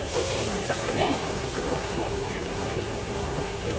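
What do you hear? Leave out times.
Indistinct crowd chatter over a steady hiss from the gas-fired takoyaki griddles, where batter is cooking, with a steady hum running underneath.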